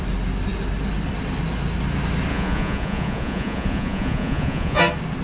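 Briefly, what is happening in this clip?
Inside a moving TNSTC bus, a steady low drone of engine and road noise.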